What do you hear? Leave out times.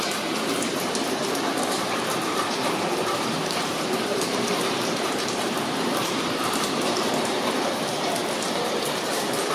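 Rain falling steadily, a dense patter of many separate drops ticking on nearby surfaces.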